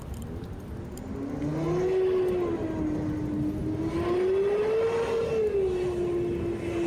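Street traffic rumbling at an intersection, with a loud motor whine that comes in about a second in, rises and falls in pitch, then holds steady.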